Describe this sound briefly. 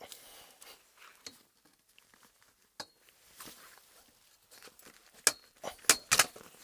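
Tent poles being taken off a tent cot's frame: scattered knocks and clicks as the poles are unclipped and handled.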